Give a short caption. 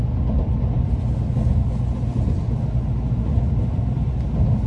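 Running noise of an N700A Shinkansen heard inside the passenger car: a steady low rumble from the bogies and rails.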